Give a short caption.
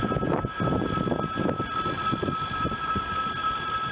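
ES2G "Lastochka" electric train pulling away, with a steady high-pitched whine over the uneven rumble of its wheels on the rails.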